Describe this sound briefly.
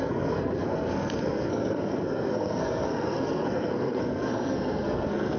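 Rocket engine of a Masten VTVL test vehicle firing steadily in flight: a loud, even noise that starts abruptly.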